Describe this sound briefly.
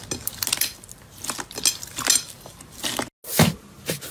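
Hands pressing, squeezing and kneading slime: a dense stream of crackles and sharp pops over a low hiss.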